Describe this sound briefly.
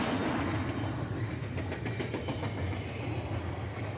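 Double-stack intermodal container train's well cars rolling past: a steady rumble of steel wheels on the rails, with clickety-clack over the rail joints and gentle swells and dips as the cars go by.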